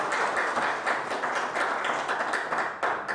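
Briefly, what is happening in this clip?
An audience applauding.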